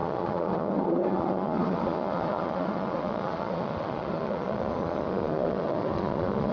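Military helicopter flying past, a steady rotor and engine drone that swells briefly about half a second in.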